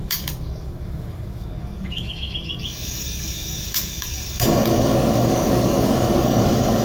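Butane blow torch on a gas canister: a few clicks of the trigger igniter, then it lights with a click a little over halfway through and burns with a steady hiss.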